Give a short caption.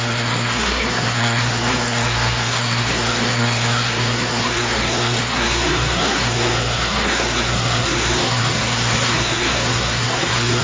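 Motor yacht's engines running at a steady cruise, a constant low drone heard from inside the cabin.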